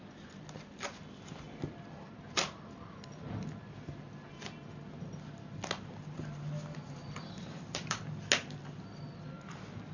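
Metal knitting needles clicking against each other as stitches are worked, about ten short, sharp clicks at irregular intervals.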